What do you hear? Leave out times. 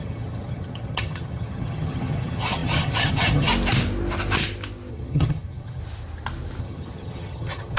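Hands handling a 4-inch angle grinder: scattered clicks and knocks.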